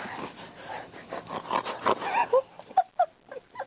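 A person making playful wordless monster noises behind a rubber Halloween mask: breaths, then short pitch-bending yelps, breaking into choppy bursts of laughter near the end.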